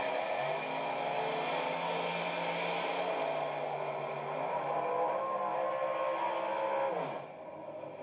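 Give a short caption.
Drag race cars' engines at full throttle down the strip, rising slowly in pitch.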